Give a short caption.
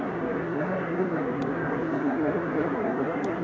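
Steady cabin noise of a jet airliner in flight at altitude, heard from inside the cabin: engine and airflow noise, even and unchanging.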